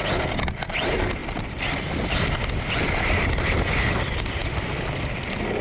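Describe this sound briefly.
Traxxas Sledge RC truck's brushless electric motor whining up and down as it drives, with drivetrain rattle and tyres bumping over grass, heard from a camera mounted on the truck.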